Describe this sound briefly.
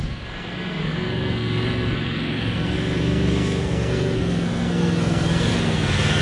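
Toyota LandCruiser 79 series V8 turbo-diesel engine pulling a caravan up a soft sand track.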